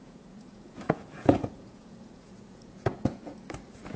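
A plastic DVD case being handled, giving a scattered series of sharp taps and clacks. The loudest cluster comes about one and a half seconds in, and a few more follow about three seconds in.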